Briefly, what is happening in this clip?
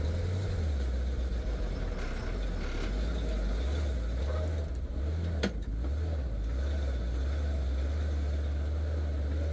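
Old 1970 Chevy C50 dump truck's engine running as it drives, heard from inside the cab.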